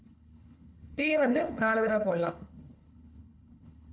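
Pen writing on paper, a faint scratching under a man's voice, which says "three" about a second in.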